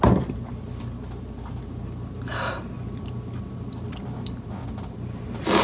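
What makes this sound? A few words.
glass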